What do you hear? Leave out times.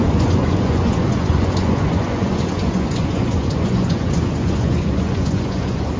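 Thunderstorm rain pouring down steadily.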